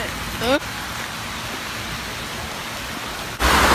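Heavy rain falling, a steady even hiss, after a short rising voice at the start. Near the end it cuts abruptly to a louder steady hiss with a low hum.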